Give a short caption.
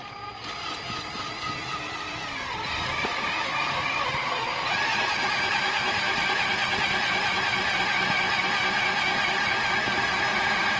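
Cordless drill running steadily under load, spinning the engine's oil pump through a stripped-down distributor shaft to prime the oil system and turbocharger before first start.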